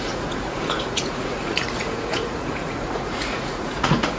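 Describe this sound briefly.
Chewing and biting into soft flour-tortilla tacos close to the microphone.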